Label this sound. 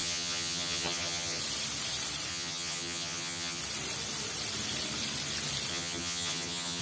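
frying chicken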